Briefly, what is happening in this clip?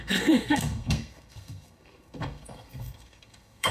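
Knocks and clatter of kitchen cabinets and dishes being handled, in a few short bursts separated by quiet gaps.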